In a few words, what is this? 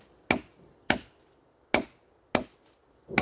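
wood chopping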